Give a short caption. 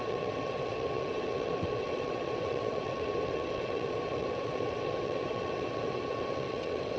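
Steady fan-like rushing from a CB linear amplifier setup and its power supply, running keyed on a steady carrier into the antenna.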